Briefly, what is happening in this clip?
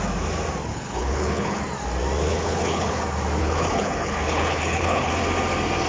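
Heavy diesel machinery, a Zoomlion ZE210E excavator and an XGMA wheel loader, running hard under load as they push a large uprooted tree, with a high wavering whine over the engine noise.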